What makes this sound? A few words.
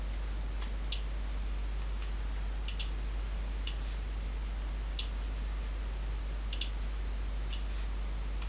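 computer mouse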